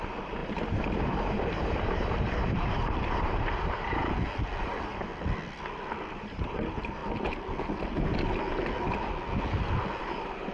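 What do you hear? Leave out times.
Mountain bike riding over a rough trail: tyres on dirt and stones, with uneven knocks and rattles of the bike over bumps and wind buffeting the microphone.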